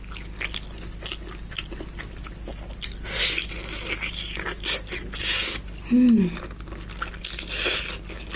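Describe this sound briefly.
Close-miked chewing and crunching of food, with sharp wet mouth clicks and smacks scattered through, heavier bursts of crunching several times.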